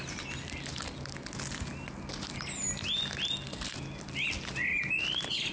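Small birds chirping: a string of short chirps, most of them in the second half, over scattered light ticks and rustles and a faint low hum.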